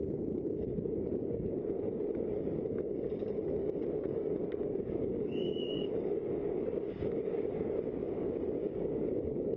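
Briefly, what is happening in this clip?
Wind buffeting and trail rattle picked up by a GoPro on a downhill mountain bike descending a rough trail at speed.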